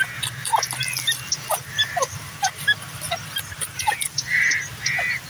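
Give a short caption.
Grey francolin giving soft short calls in quick runs of three to five notes, with scattered clicks of pecking in the soil.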